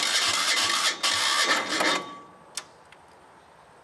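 Small diesel engine in a garden tractor being turned over, loud and uneven for about two seconds with a short break about a second in, then stopping. A single click follows near three seconds.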